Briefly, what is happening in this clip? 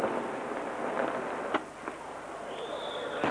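Aerial firework colour shells bursting overhead.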